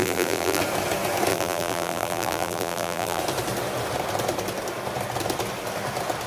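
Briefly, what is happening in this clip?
HO scale model train running on its track.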